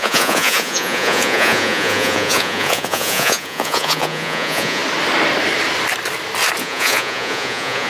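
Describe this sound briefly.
Cardboard parts boxes and packaging being handled and shifted inside a shipping carton: rustling and scraping, with many short sharp knocks and taps.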